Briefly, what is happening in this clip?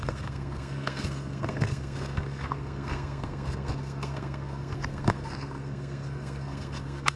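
Hands handling a small cardboard box and a plastic portable radio close to the microphone: scattered clicks, scrapes and rustles of cardboard and plastic. A steady low hum runs underneath.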